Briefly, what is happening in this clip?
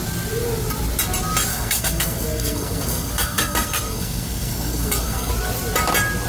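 Fried rice sizzling on a hibachi steel griddle while metal spatulas scrape and clack against the hot plate, giving sharp, ringing clicks at irregular moments through the steady sizzle.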